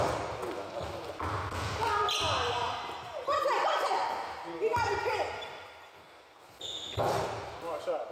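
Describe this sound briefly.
Basketball bouncing repeatedly on a hard court during a half-court game, with players' voices calling out over the play.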